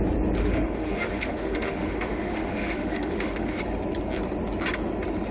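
Light clicks and scrapes of a plastic fork in a takeout food container, with quiet chewing, over a steady low rumble inside a car's cabin.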